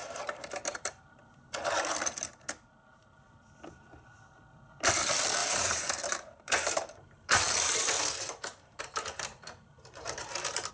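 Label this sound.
toy car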